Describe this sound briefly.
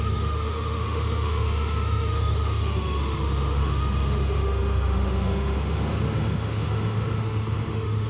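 Farm tractor's diesel engine running steadily under load as it works a flooded, muddy field, a continuous low drone.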